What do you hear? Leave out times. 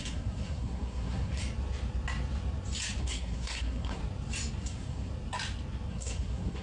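Clothes hangers clicking and scraping on a metal rack rail as shirts are pulled off, a few sharp clacks scattered over a steady low room hum.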